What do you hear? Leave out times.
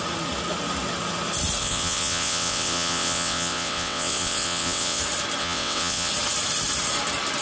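Band sawmill blade ripping a coconut-wood timber lengthwise.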